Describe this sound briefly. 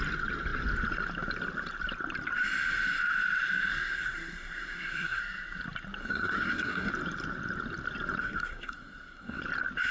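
Scuba regulator breathing heard through an underwater camera: a slow cycle of breaths, each inhale a short hiss through the regulator and each exhale a longer rumble of bubbles. A steady high tone runs underneath.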